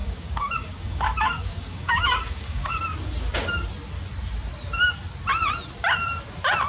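Young puppies whimpering in a string of short, high, squeaky cries, a dozen or so, loudest near the end.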